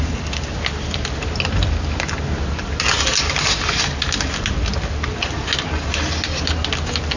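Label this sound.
paper wrapper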